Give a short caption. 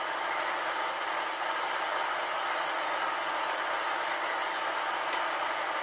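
A steady machine hum with hiss, like a small motor or fan running, broken by a few sharp clicks.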